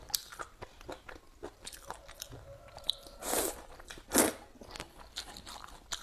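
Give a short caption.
A person eating spicy noodle soup close to the microphone: wet chewing and crunchy bites.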